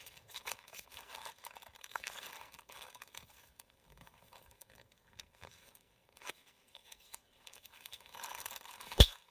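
Paper and plastic inserts rustling and crinkling as they are handled, with scattered small clicks. A single sharp click a little past nine seconds in is the loudest sound.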